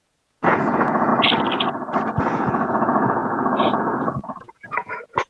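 Muffled background noise from a participant's unmuted microphone coming through a video call. It is cut off above the voice band and lasts about four seconds, then a few short clicks follow.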